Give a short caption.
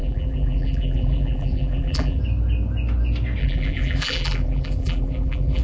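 A few light metallic clicks and taps as a magnet tool is worked down a Ford Y-block lifter bore to fish out a lifter.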